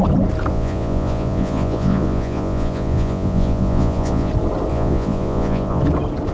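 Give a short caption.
Small waves lapping against a fishing boat's hull, with scattered light ticks and a faint steady whine.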